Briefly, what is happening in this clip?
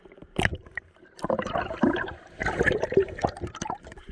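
Seawater sloshing and gurgling around a camera dipped just under the surface, in irregular surges with many sharp knocks and clicks, over a faint steady hum.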